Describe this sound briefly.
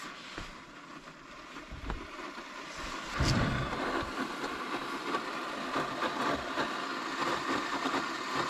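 Garden hose water spraying and splashing onto a van's metal roof, to flood it and test for a leak.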